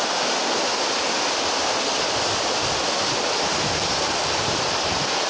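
Shallow rocky river running over stones and small rapids: a steady rushing hiss of water.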